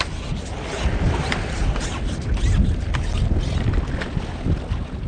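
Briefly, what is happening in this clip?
Wind buffeting the microphone over seawater lapping against breakwater rocks, with scattered light clicks.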